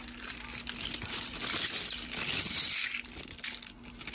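Dehydrated potato slices from a boxed potato mix being poured into a pan of milk and water, a dry rustling and crunching that swells to its loudest between about a second and a half and three seconds in. A faint steady hum runs underneath.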